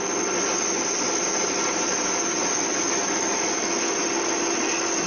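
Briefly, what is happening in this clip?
Logosol B1651 band sawmill sawing lengthwise through an elm log: the motor and carbide band blade run steadily under load as the saw head travels along the cut.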